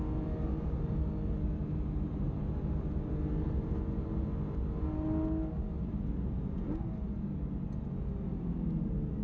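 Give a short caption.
Porsche 911 GT3 RS's naturally aspirated 4.0-litre flat-six heard from inside the cabin at speed on track.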